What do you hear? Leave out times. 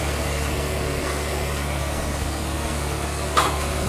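HAMM HD99 tandem roller's diesel engine running steadily.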